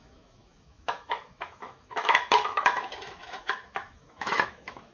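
Metal parts of a 12-gauge MTs 21-12 semi-automatic shotgun clicking, clattering and scraping as it is put back together by hand. The run of sharp clicks starts about a second in and comes in irregular clusters.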